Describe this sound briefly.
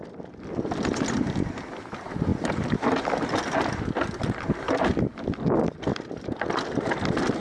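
Mountain bike riding down a rocky dirt trail: tyres crunching over dirt and stones, with irregular clatter and rattles from the bike over the rough ground. Wind buffets the helmet-mounted microphone.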